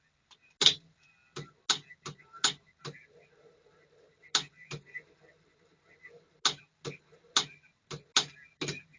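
Gear train of a Tesla MDS450 cassette deck running with its mechanism open, giving irregular sharp clicks and ticks over a faint motor hum. The freshly silicone-greased gears run a little noisy.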